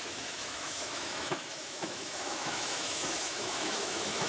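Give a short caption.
Steam tank locomotive passing at low speed with its train, giving off a loud, steady hiss of steam.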